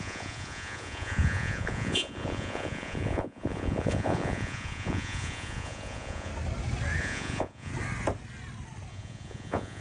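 Outdoor hubbub of background voices over a low rumble, broken by a few sharp knocks.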